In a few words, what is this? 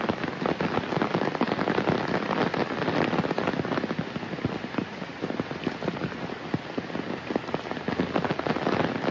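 rain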